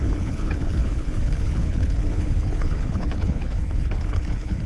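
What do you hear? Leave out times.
Mountain bike rolling down a rough forest trail: a steady low rumble of tyres and wind on the microphone, with scattered rattles and clicks from the bike.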